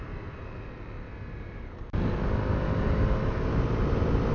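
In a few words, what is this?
motorcycle engine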